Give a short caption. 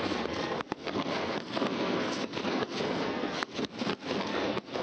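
Fireworks going off in a dense, continuous crackling barrage with many sharp cracks.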